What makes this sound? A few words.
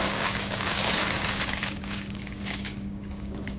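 plastic bag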